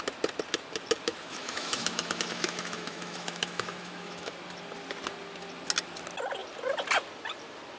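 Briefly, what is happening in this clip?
Corrugated plastic sheet being cut with a utility knife and scissors.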